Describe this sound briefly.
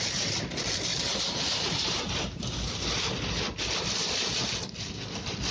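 Heavy rain beating on a car's windshield and roof, heard from inside the moving car, with the wipers sweeping across the glass.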